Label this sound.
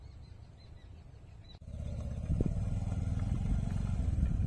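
motorcycle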